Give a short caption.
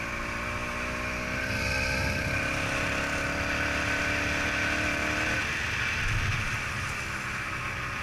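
Small two-stroke engine on a motorized bicycle running.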